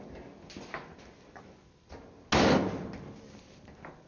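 Sheet-metal dryer top being pressed down and snapped onto its front locking tabs: a knock at the start, a few light clicks, then a loud bang about two and a half seconds in that rings briefly as the top seats.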